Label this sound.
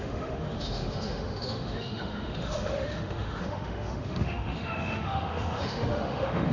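football players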